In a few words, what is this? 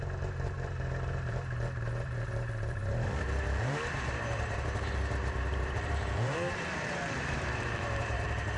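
snowmobile engine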